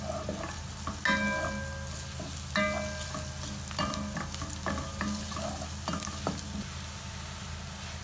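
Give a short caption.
Chopped onion frying in hot oil in a metal pot, sizzling, while a utensil stirs and knocks against the pot. There is a run of sharp taps early on and ringing clinks further in, over a steady low hum.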